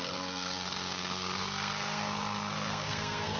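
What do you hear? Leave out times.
Several demolition-derby cars' engines running and revving together, their pitches rising and falling over one another, with sharp knocks here and there.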